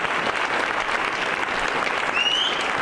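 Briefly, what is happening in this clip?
Large audience applauding steadily after a speech.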